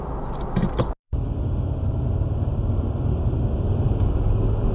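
Steady engine and tyre noise of a moving car, heard from inside the cabin through a dashcam microphone. It follows a brief cut to silence about a second in, before which there is street noise with a few short knocks.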